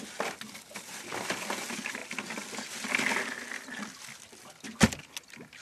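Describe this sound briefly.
Handling noise on a small fishing boat: irregular knocks, clicks and rustling.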